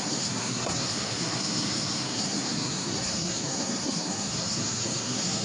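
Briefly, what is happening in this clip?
Night insects chirping in a steady, regularly pulsing chorus, with a few faint sharp pops.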